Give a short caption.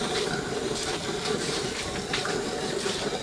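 Milk squirting by hand from a cow's teats into a metal pail already holding milk.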